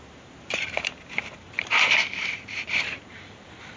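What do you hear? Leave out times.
Irregular rustling and scraping close to the microphone, with a few sharp clicks, coming and going through most of the clip: handling noise.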